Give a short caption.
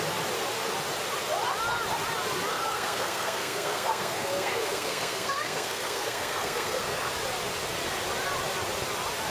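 Steady rush of water pouring down artificial rock waterfalls and water slides, with scattered distant voices calling and chattering over it.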